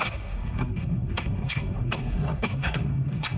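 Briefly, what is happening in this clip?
Chicken leg being dredged by hand in seasoned flour on a ceramic plate, with scattered sharp clicks and clinks against the plate. Under it runs a steady low machine hum.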